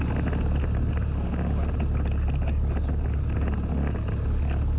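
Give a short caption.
Outboard motor of a small inflatable boat running steadily under way, over a constant rush of wind and water.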